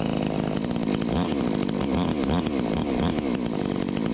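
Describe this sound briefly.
A new two-stroke chainsaw being pull-started for the first time.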